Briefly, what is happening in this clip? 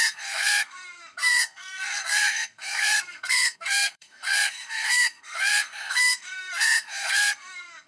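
Magpie chattering.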